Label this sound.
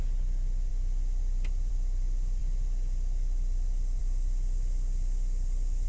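rumble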